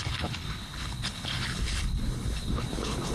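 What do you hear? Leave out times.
A long-handled hand hoe chopping into dry soil.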